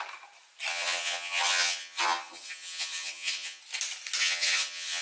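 A small cardboard product box being opened and handled, and a folded paper instruction leaflet pulled out of it: irregular scrapes and rustles of card and paper that come and go, loudest a little under two seconds in.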